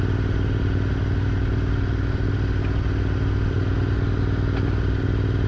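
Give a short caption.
Twin-cylinder motorcycle engine running steadily at an easy cruise, heard from the rider's seat, with a strong low rumble of road and wind noise.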